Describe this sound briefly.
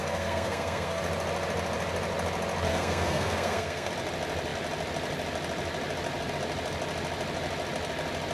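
Micromark 2kW electric fan heater running: a steady motor hum with a rush of air, its loudness stepping up and down a few times.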